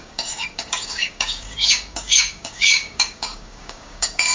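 A metal spoon scraping and clinking against the inside of a small bowl: a quick string of short scrapes and taps, with a longer, louder scrape near the end.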